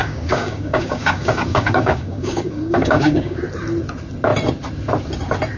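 Wooden spatula scraping and knocking against a nonstick pan as rice flour is stirred, a run of short irregular scrapes and clicks. A bird coos low in the background about two and a half to three and a half seconds in.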